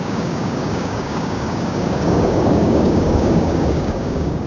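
Muddy floodwater rushing down a swollen river in a loud, steady torrent, swelling louder about two seconds in.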